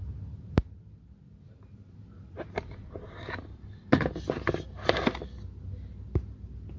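Clicks and clatter of a removed throttle body being handled and turned over in the hand against a hard surface. There is a single sharp click about a second in, a few more near the middle, a denser run of knocks and rattles around four to five seconds, and one last click near the end.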